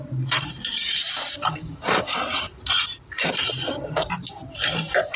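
Irregular scraping and clinking of metal being worked by hand: a run of short strokes, with one longer scrape about half a second in.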